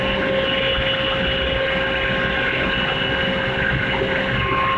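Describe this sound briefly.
Steady electrical tone of a running induction melting furnace over a constant industrial hum.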